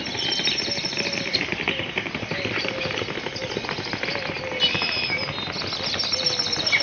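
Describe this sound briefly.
Small birds chirping and singing.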